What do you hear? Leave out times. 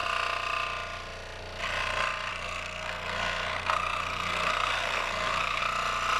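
Dremel scroll saw running, its reciprocating blade cutting through a carbon fiber sheet, with a steady motor hum underneath.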